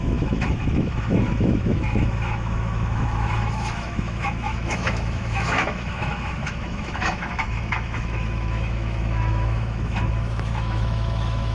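Diesel engine of a JCB 3DX backhoe loader running steadily while the backhoe digs and lifts a bucket of soil, with scattered short knocks and clanks in the middle.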